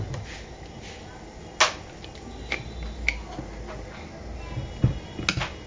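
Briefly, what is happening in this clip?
Screwdriver prying the cut plastic cover off a washing machine control board: scattered sharp clicks and snaps of plastic.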